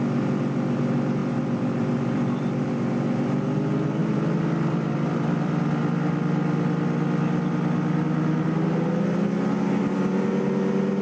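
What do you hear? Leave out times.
Aliferrari Tucano ultralight's propeller engine droning, heard from the cockpit.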